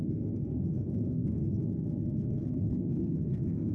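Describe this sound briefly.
Airliner cabin noise during takeoff.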